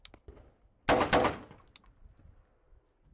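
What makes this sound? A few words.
rifle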